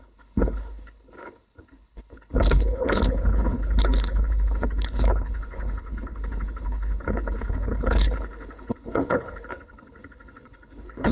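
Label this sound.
bicycle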